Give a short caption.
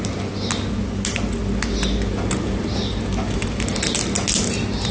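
Quaker parrot (monk parakeet) cracking and nibbling a seed shell held in its foot.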